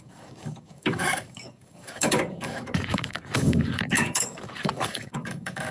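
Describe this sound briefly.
Rear disc-brake caliper and its bracket being handled and fitted over the rotor: irregular metallic clicks, taps and light clatter of steel parts knocking together.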